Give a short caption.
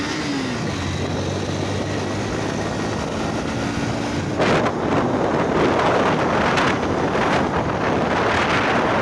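Honda CB Hornet 160R's single-cylinder engine accelerating hard through the gears.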